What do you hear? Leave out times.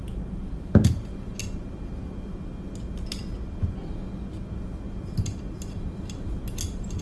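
Small scattered clicks and taps of a hex screwdriver turning small screws into a carbon-fibre drone frame as the frame is handled.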